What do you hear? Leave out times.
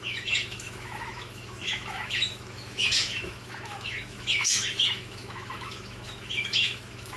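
Budgerigars chirping and chattering: a scatter of short, sharp calls throughout, over a faint steady low hum.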